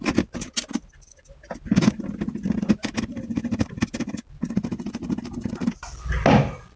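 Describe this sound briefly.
Handling noise of a replacement power-supply circuit board being fitted into the metal chassis of a satellite receiver: scattered clicks, taps and rubbing.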